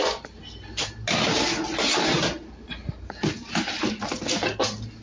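Foil-lined metal baking sheets being handled and slid into an oven: a rustling scrape lasting about a second, then several short clinks and knocks of metal.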